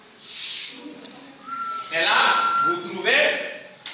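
Indistinct voices that no words could be made out from, with a brief hiss about half a second in and a steady whistle-like tone in the middle.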